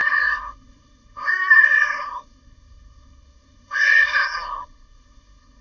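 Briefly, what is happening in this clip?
Domestic cat meowing for food.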